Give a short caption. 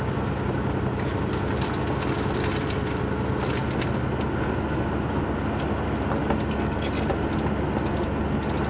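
Steady low drone of a running motor vehicle, with faint scattered clicks.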